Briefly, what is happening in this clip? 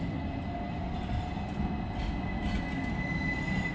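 An Istanbul T1 low-floor tram pulling into the stop.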